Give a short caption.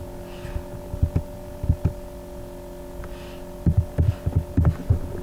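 Keystrokes on a computer keyboard.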